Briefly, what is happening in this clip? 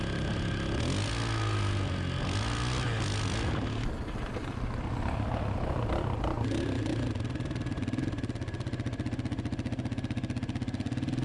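Yamaha Raptor 700 ATV's single-cylinder engine running hard on a trail, its pitch climbing and dropping again and again with throttle and gear changes.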